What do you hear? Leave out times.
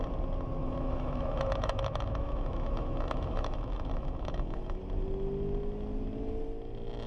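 Mazda Roadster ND's 1.5-litre four-cylinder engine driven hard on track, heard inside the cabin over road and wind noise.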